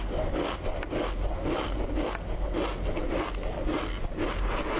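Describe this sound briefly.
Close-miked chewing of a mouthful of dry black seeds.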